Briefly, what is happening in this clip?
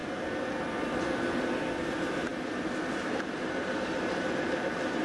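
Moscow Metro train at the platform.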